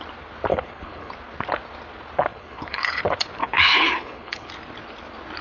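Person gulping cola from a glass, a swallow about once a second, then a loud breathy exhale about three and a half seconds in, followed by faint clicks.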